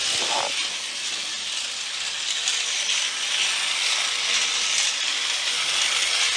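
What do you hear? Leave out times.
Small clicks and rattles of model locomotive parts being handled, over a steady hiss.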